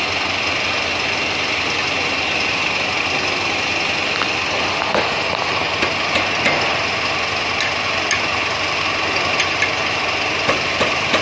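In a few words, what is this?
hand tools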